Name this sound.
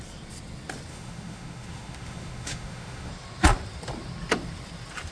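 car door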